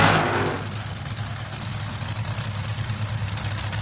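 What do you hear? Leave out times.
Two Top Fuel dragsters' supercharged nitromethane V8s.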